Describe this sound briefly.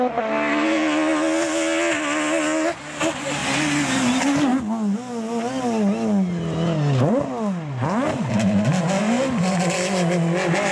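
Peugeot 306 Maxi rally car's naturally aspirated four-cylinder engine run hard, held at high revs with a few quick gear changes. In the later part the revs swing rapidly up and down as the car brakes and shifts down for corners. Several passes are cut together.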